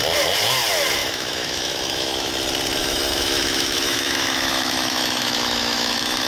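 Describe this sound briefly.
Chainsaw mounted in an Alaska chainsaw mill ripping lengthwise through a black walnut log.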